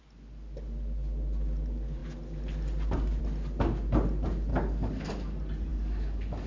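Low, steady droning score with several sustained tones layered over a deep hum, rising in from silence. From about two seconds in, quick irregular thuds of running footsteps join it.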